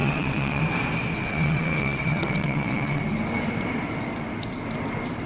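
Colored pencil scratching across frosted shrink plastic as box-check lines are drawn over in a different direction, with a low steady hum and a thin high tone underneath.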